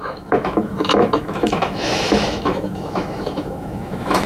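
Light, scattered clicks and plastic handling as small protective caps are pulled off the antenna connectors of a plastic drone remote controller, with a brief hiss about two seconds in.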